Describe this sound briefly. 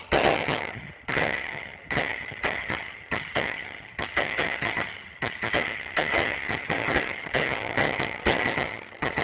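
A 100-shot fireworks cake (Category F2 battery) firing rapidly.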